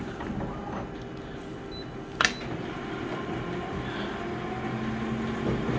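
Colour photocopier starting a copy job: a steady machine hum, a short high beep and a single sharp click about two seconds in, then the hum of the copier scanning and printing grows steadier.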